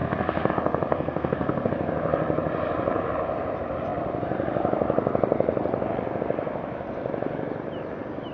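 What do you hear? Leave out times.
Large helicopter running on the ground, its main rotor beating fast and steady.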